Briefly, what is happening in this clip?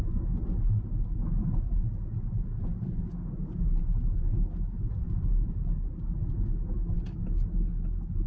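Road and tyre noise inside the cabin of a moving Fisker Ocean electric SUV: a steady low rumble with no engine note, and a few faint ticks.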